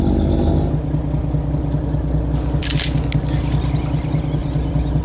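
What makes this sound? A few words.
boat engine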